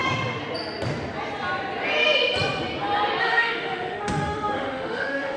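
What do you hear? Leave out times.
Volleyball rally in an echoing gymnasium: a few sharp hits of the ball.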